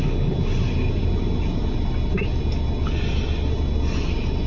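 Steady low wind rumble on the microphone, with a brief faint sound about two and a half seconds in.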